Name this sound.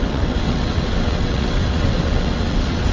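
rumble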